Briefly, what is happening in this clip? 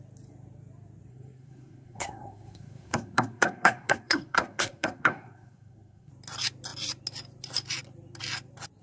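Stone pestle pounding chillies, greens and garlic in a black stone mortar.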